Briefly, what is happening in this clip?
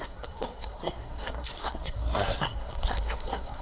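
Close-miked chewing of cold-dressed tilapia fish-skin rolls, which are chewy and crisp.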